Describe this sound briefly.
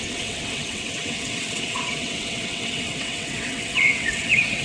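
Ring donuts deep-frying in a pot of hot oil: a steady sizzle.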